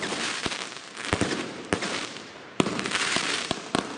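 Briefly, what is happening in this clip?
Chained consumer firework batteries firing in quick succession.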